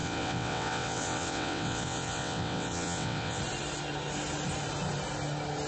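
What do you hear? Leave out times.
Four 4.5 kW air-cooled spindles on a multi-head CNC router carving wood, a steady high hiss and rasping cutting noise that swells and eases in irregular surges.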